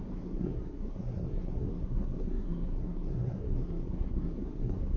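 Steady low rumble with a faint hum in it, unchanging throughout.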